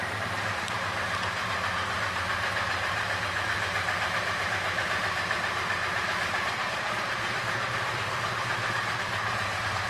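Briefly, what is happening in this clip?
1985 Honda Sabre 700's V4 engine idling steadily, just after starting up.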